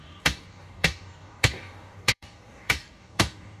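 A hammer striking the top of a rigid PVC fence post, six blows about two every second, driving it into the ground. The post has struck solid rock and is not sinking to its 16-inch depth mark.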